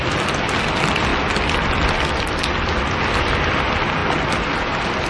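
Steady rain falling, an even hiss with many scattered small ticks and crackles.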